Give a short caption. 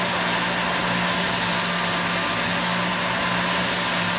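Tormach PCNC 770 milling machine cutting aluminum with a Lakeshore 3-flute carbide end mill, a steady cutting sound with a steady hum and a strong hiss from the mist coolant. There is no chatter or vibration, the sign that the fixture and the speeds and feeds are right.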